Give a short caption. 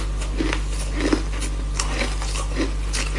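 Close-up crunching bites and chews of porous, snow-like ice.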